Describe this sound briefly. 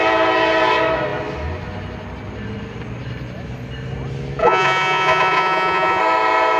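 Air horn of a Norfolk Southern freight locomotive sounding the grade-crossing signal.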